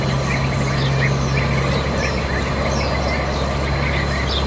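Outdoor ambience: scattered short high chirps over a steady low hum that stops near the end.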